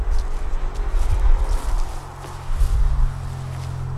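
Footsteps and rustling in grass as a person walks up and kneels, over a low, fluctuating rumble.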